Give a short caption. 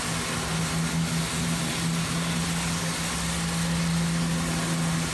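GWR Castle-class 4-6-0 steam locomotive 5043 standing at the platform, with steam hissing steadily, over a steady low engine hum.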